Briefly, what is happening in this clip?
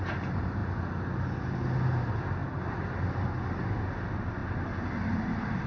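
Road traffic passing close by over the steady low hum of a diesel engine.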